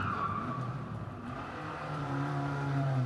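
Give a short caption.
A car drifting.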